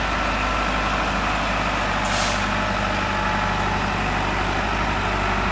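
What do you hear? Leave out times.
1988 Caterpillar IT18B wheel loader's diesel engine running steadily as the loader drives and lifts its bucket. A higher whine rises and falls over the engine.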